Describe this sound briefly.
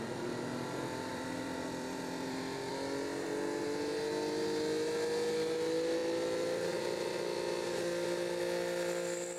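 Garden tractor engine running at full throttle while pulling the weight sled.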